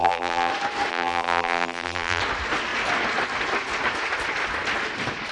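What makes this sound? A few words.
applause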